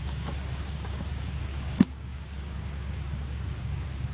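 Insects calling steadily in two high-pitched tones over a low, steady outdoor rumble, with one sharp click about two seconds in.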